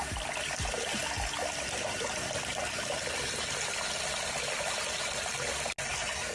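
Thin stream of water running from a bathroom sink faucet and splashing into the basin, steady, with a brief break about five and a half seconds in.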